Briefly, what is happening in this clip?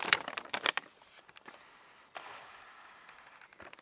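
Paper instruction leaflet being unfolded and handled, crinkling and rustling in bursts.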